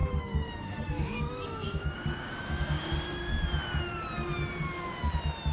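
Emergency vehicle siren wailing in a slow rise and fall, over a low rumble.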